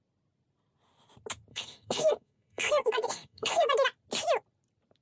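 A girl sneezing and crying out in a quick run of about six short, loud bursts, starting about one and a half seconds in. These are her reactions to a test swab pushed up her nostril.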